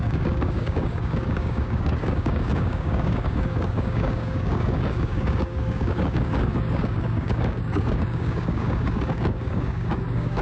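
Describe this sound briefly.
Wind buffeting the microphone over the engine and road noise of a motorcycle cruising at highway speed, steady throughout.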